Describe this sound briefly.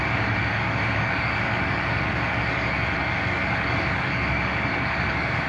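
1999 Sterling boom truck's engine running steadily to drive the hydraulics of its National crane as the boom telescopes out, with a steady high whine over the engine.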